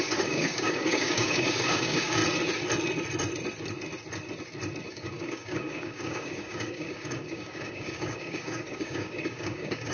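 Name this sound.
grinding stone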